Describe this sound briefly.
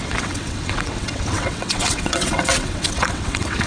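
A dog handling a stick on asphalt: scattered light clicks and scrapes.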